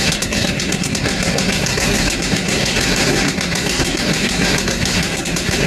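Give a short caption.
Stihl MS 881 chainsaw's 121.6 cc two-stroke engine pull-started from cold: several short pulls of the starter cord, a pause.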